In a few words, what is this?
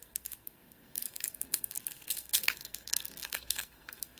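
candy wrapper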